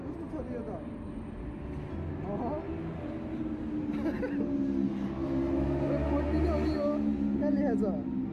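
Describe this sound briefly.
Busy city street.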